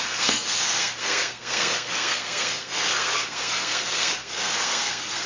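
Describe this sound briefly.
Carbon dioxide pipe-freeze kit hissing with an uneven, rasping sputter as the gas freezes the water in the copper heating pipe.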